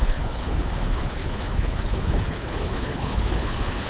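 Wind rumbling on the microphone over the steady wash of small waves breaking.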